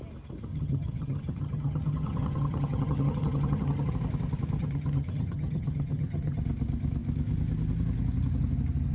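Deep, loud engine rumble of a Cobra-replica roadster pulling away and driving slowly past, rising about half a second in and then holding steady.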